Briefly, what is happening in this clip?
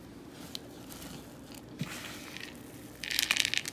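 A silicone spatula folding chocolate chips and chopped chocolate into thick cookie dough in a plastic bowl.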